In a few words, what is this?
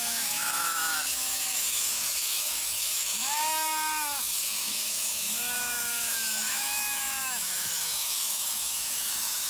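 sheep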